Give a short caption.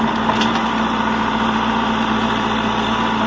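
Caterpillar 416 backhoe loader's diesel engine running steadily as the backhoe arm works, with a few sharp knocks along the way.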